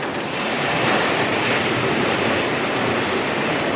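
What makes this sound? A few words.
rain and wind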